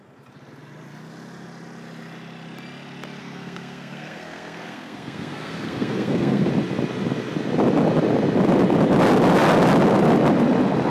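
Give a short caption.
A 50cc scooter engine idling steadily.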